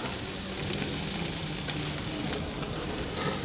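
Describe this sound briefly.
Marinated chicken sizzling on a hot charcoal barbecue grill.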